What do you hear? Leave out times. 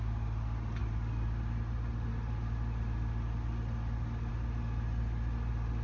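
Belarus MTZ 820 tractor's four-cylinder diesel engine running steadily under load as it pulls a seven-disc plough through the field, heard from the cab.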